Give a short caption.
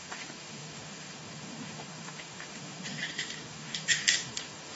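Kitten crunching dry kibble from a bowl: faint, irregular clusters of short crunches and clicks with pauses between them.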